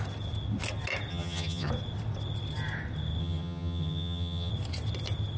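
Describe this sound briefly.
Plastic engine wiring-harness connectors being unclipped and handled by gloved hands: scattered sharp clicks and knocks.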